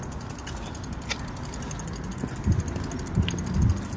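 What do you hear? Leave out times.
Bicycle rolling along a concrete sidewalk: a steady low rumble of the tyres.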